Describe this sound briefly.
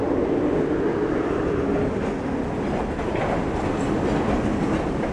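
MBTA Red Line subway train running into a platform: a steady rumble of wheels on rail with scattered clicks as the cars pass.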